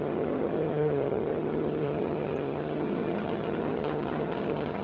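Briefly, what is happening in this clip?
Liebherr R9800 mining excavator's engines and hydraulics running under load, heard inside the operator's cab as it digs and swings.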